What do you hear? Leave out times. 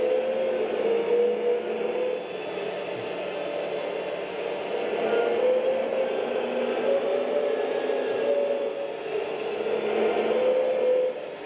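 Hydraulic pump of a Huina 1/14 K970 RC excavator running with a steady whine that wavers in pitch as the arm and plier attachment move under load.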